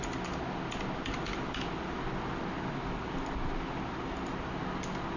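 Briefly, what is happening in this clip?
Computer keyboard typing in short runs of keystrokes, mixed with mouse clicks.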